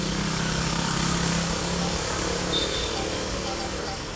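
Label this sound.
vehicle engine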